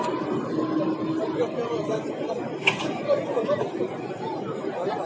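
Chatter of many people's voices in a busy pedestrian square, with one sharp click about halfway through.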